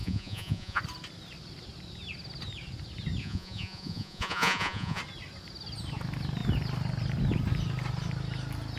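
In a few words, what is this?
birds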